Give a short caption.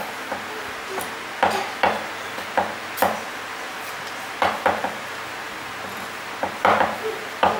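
Chinese chef's knife slicing garlic cloves thinly on a wooden chopping block. First come a few scattered single knocks of the blade on the wood.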